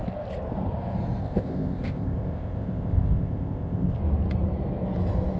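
Boat motor running steadily with a low rumble, with a few sharp clicks over it.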